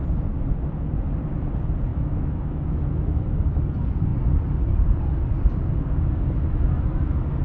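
Steady outdoor background rumble, strongest in the low range, with a faint steady hum under it.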